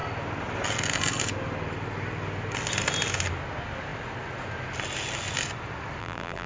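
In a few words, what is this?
arc welder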